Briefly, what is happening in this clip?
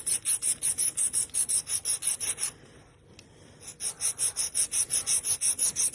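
Hand-held nail file rasping rapidly back and forth across artificial nails, in several bouts of quick strokes with short pauses between.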